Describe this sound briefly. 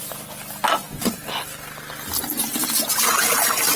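A few sharp knocks as plastic water jerrycans are handled.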